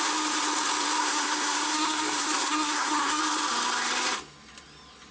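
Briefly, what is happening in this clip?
Countertop electric blender running at a steady pitch, blending milk-soaked bread into a liquid batter.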